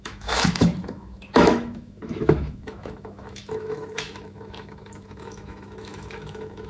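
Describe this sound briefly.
Water dripping and trickling from the freshly rinsed fine filter fleece and plastic grid as they are handled over the filter basket of a canister filter.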